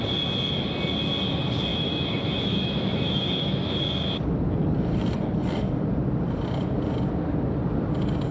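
Steady low hangar ambience with a high whine that cuts off abruptly about halfway through; after that, a few light knocks and scrapes from workers handling a section of aircraft fuselage wreckage.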